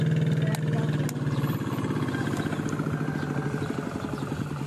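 A small engine running close by with a steady hum. After about a second and a half its firing beat comes through as a rapid pulse, and the sound slowly fades.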